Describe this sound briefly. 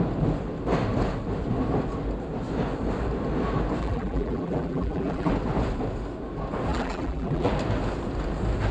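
Toronto subway train running through a tunnel: a continuous rumble of wheels on rail.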